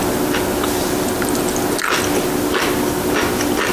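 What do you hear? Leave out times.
Close-miked chewing of crisp kimchi.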